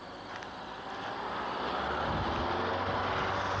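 A road vehicle approaching, its engine and tyre noise growing steadily louder.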